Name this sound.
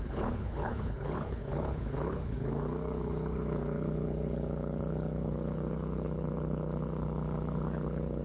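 motorcycle engine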